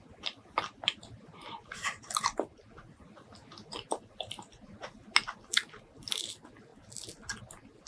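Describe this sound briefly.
Close-miked eating sounds of mini durian: wet mouth smacks and chewing of the soft flesh, with the thin rind peeled and pods pulled apart by hand.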